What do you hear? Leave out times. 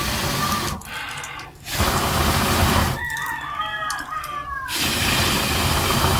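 Wood fire burning under a cooking pot.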